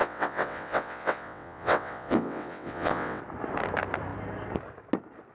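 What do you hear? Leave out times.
Aerial fireworks display.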